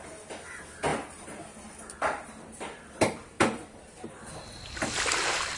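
Large curved fish-cutting knife striking a wooden chopping board while filleting a trevally: four sharp knocks, the last two close together. About four and a half seconds in, this gives way to a steady high tone and a rushing swell.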